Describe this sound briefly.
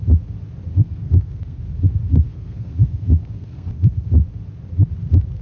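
Heartbeat sound: a steady, even rhythm of paired low thumps (lub-dub) over a faint hum.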